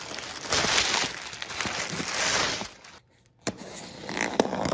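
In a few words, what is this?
packaging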